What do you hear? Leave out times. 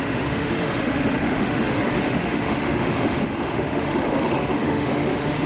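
Double-stack intermodal well cars of a BNSF freight train rolling past on the rails: a loud, steady rolling noise of steel wheels on track.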